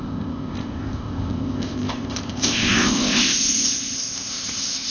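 Spray handpiece of a hydra-oxygen facial machine hissing as it jets a fine mist of water and compressed air. The hiss starts suddenly about two and a half seconds in and dies away just before the end, with a low steady hum underneath.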